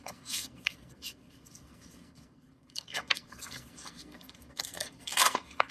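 A 90 gsm notebook page being torn out along its perforation: a few short crisp paper crackles, a brief lull, then a denser run of tearing crackles near the end as it makes a clean tear.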